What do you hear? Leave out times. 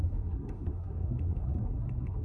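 Toyota car driving at speed, heard from inside the cabin: a steady low rumble of engine and road noise.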